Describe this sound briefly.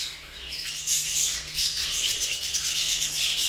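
Many budgerigars chattering and squawking together, a dense, unbroken stream of short, high chirps.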